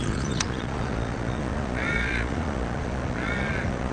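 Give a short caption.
Mallard ducks quacking in runs of short calls over a steady low rumble.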